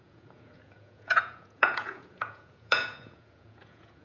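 A spoon clinking against a ceramic plate while mixing yogurt and spices into raw chicken pieces: about five sharp clinks between about one and three seconds in.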